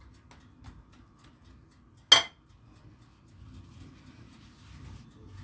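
A pastry brush set down against a bowl of egg wash, making one sharp, ringing clink about halfway through, with a few soft taps before it. Faint rustling follows as thin gullash pastry sheets are handled.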